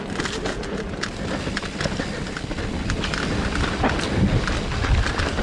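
Mountain bike riding down a dirt singletrack: the tyres rolling over dirt and dry leaves with a low rumble, and frequent clicks and knocks as the bike rattles over bumps.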